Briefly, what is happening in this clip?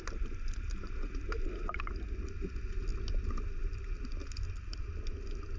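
Water moving around a camera held underwater: a steady low rumble with scattered sharp clicks throughout.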